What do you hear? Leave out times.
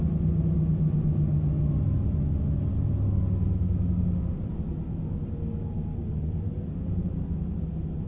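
Mercedes-Benz Citaro O530 LE bus's 12-litre OM457 hLA diesel engine running as the bus drives, heard inside the passenger cabin.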